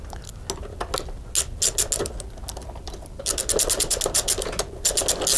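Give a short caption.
Socket ratchet wrench clicking in quick runs as a bolt is turned, fastening a ground wire at the starter solenoid mount of a small engine.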